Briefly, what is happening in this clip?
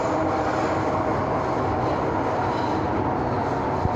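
Metro-Cammell M-Train electric multiple unit running at speed through a tunnel, heard from inside the passenger car: a steady, loud rumble of wheels and running gear.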